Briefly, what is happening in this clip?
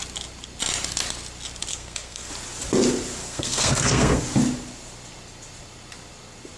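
Rustling, scraping and knocking as someone squeezes in through a narrow opening, with the camera being handled close to the surfaces.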